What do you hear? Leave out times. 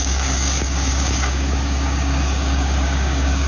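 Shielded metal arc (stick) welding with a 7018 rod: the arc crackles and hisses steadily.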